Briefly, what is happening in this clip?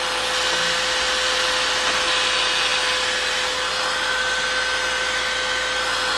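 Small handheld bladeless fan's brushless motor and impeller running, a steady rush of air under a steady whine.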